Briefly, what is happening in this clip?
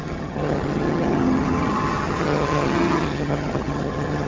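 Porsche 981 Cayman GT4's flat-six engine heard from inside the cabin at speed on a race track.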